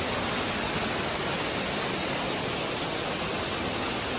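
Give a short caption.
Rushing whitewater of the Sinks, a cascade on the Little River, pouring over boulders as a steady hiss.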